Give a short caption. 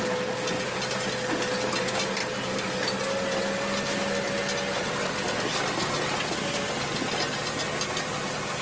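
Massey Ferguson tractor engine working steadily under load, pulling a six-furrow reversible plough through the field, with a steady whine over the running.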